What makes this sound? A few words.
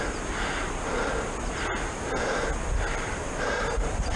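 breathing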